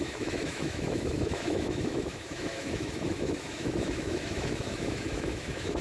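Large multirotor drone hovering in strong, gusty wind, holding position in loiter mode, its propellers droning steadily under gusts of wind buffeting the microphone. A brief sharp thump comes near the end.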